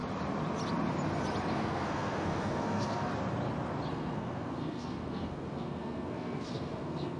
Buses leaving a city bus station and the sound of air brakes on a breezy day